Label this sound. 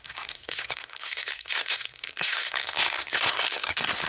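card pack wrapper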